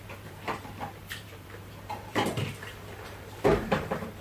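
Close-up eating sounds of grilled fish eaten with the fingers: scattered lip smacks and small wet clicks while chewing, with one louder, deeper thump a little before the end. A faint low hum runs underneath.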